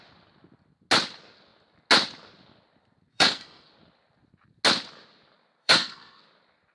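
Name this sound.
gun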